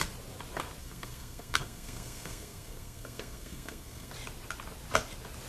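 Scattered light clicks and taps as a USB cable and plug are handled and pushed into a laptop's USB port, the sharpest click about four and a half seconds in.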